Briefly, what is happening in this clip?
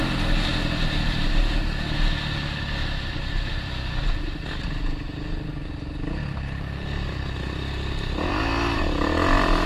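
Motocross bike's engine heard from the onboard camera during a ride, its pitch repeatedly rising and falling as the throttle opens and closes.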